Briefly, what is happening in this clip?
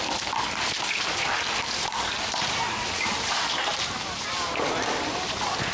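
Sharp slaps of a small rubber handball against the wall and the court, mixed with sneakers scuffing and the players' voices.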